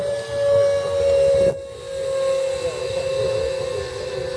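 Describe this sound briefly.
The 64 mm electric ducted fan of an RC foam-board Saab Viggen jet in flight, giving a steady whine.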